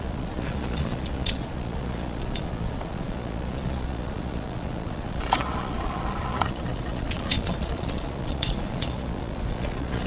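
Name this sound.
dog tags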